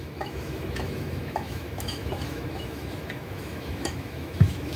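Light scattered clicks and taps of bowls being handled as grated carrot is emptied from one bowl into another, with a single soft thump about four and a half seconds in.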